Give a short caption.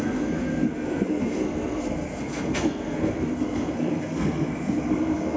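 Passenger train coach running along the track, heard at the vestibule door: a steady rumble of wheels on rails with a few sharp clicks over rail joints.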